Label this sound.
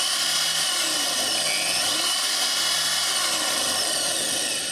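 electric drill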